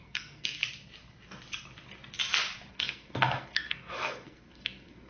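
King crab leg shell cracking and crunching as it is broken apart by hand, in a string of irregular short cracks.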